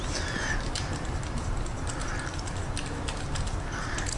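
Light, irregular clicks and scrapes of a screwdriver working a small screw out of an electric bike's frame, over a low background rumble.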